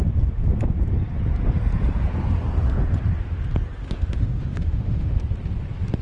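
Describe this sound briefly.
Wind buffeting the microphone of a camera on a moving road bike, with a heavy low rumble from the ride and scattered small clicks and rattles.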